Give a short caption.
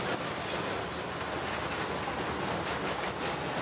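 Long freight train of autorack cars rolling past close by: a steady rumble and clatter of steel wheels over the rail joints.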